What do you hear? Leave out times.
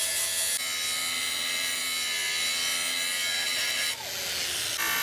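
Angle grinder with a cut-off disc cutting into the steel barrel of a hydraulic cylinder.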